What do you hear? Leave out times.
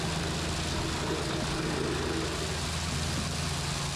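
New Holland tractor engine and its trailed drum mower running steadily while cutting, loud and rushing with a steady engine hum underneath.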